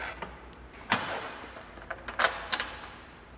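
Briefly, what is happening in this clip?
Plastic upper fan shroud being worked into place over the radiator by hand: scraping, rattling and clicking of plastic parts.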